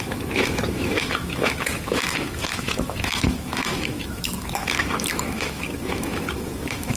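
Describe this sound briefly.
Close-miked biting into and chewing large fresh strawberries: juicy bites and wet mouth clicks and smacks, with a few louder bites spread through.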